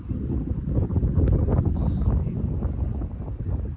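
Wind buffeting the phone's microphone: a loud, uneven low rumble that swells through the middle.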